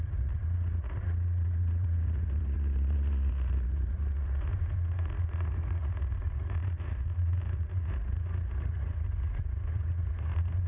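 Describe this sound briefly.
Racing kart engine running hard, heard close up from on board the kart, its revs rising and falling as it laps the circuit.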